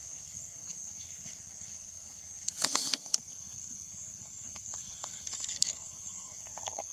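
Steady high-pitched insect chirring, like crickets, over a low outdoor rumble, with a brief louder noise about two and a half seconds in.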